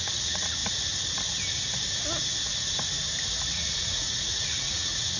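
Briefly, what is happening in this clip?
Insects droning steadily at a high pitch.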